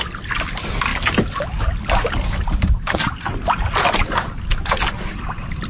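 Irregular light knocks, clicks and rustles from someone moving about and handling things in a small boat on the water.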